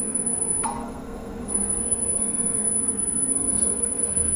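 Electric snowmobile's ME1115 motor and Kelly controller running the motor angle identification: a steady high-pitched electric whine over a low steady hum. The whine cuts out about half a second in and comes back a second later.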